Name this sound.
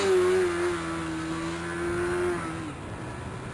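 engine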